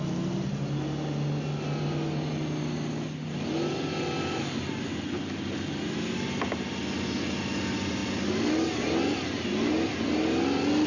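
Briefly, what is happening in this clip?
The V12 of a 1975 Ferrari 365 GTB/4 Daytona in Group 4 competition trim, running at low speed with repeated throttle blips, its pitch rising and falling.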